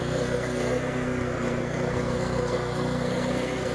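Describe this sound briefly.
Viking mulching lawn mower's Briggs & Stratton Classic single-cylinder four-stroke engine running steadily while the mower is pushed through grass.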